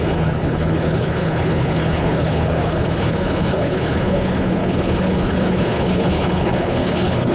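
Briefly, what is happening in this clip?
A Volvo EC950E hydraulic excavator working, its diesel engine running steadily under load.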